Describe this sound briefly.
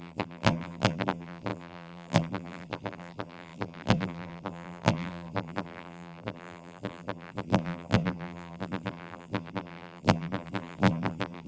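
Aerial firework shells bursting with sharp bangs, each trailing off in a short echo.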